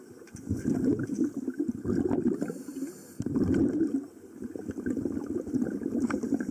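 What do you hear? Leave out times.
Underwater sound of scuba breathing.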